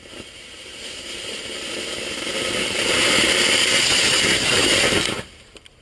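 Rocket motor strapped to a ratchet noisemaker burning with a hissing rush and a fast clattering rattle from the spinning ratchet, growing steadily louder and then cutting off abruptly about five seconds in.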